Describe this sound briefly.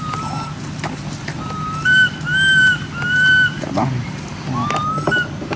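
A bird calling in short, clear whistled notes of one steady pitch, in groups of two to four, each group opened by a short rising note, with a faint steady low hum underneath.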